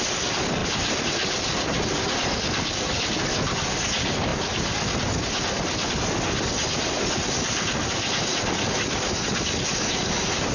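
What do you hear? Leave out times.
Steam locomotive 621, a South Australian Railways 620-class Pacific, hauling its train, heard from a carriage window: steady running noise with wheels clattering over the rail joints.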